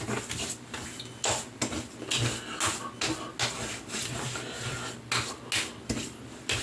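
Hands slapping and patting bare skin of the face and neck, a dozen or so sharp irregular smacks: aftershave being applied after a shave.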